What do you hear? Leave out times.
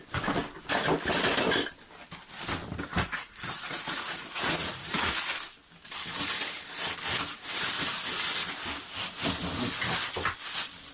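Cardboard box being opened and unpacked by hand.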